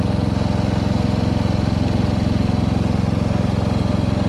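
MTD lawn tractor engine running steadily under way, a fast, even pulse at constant speed.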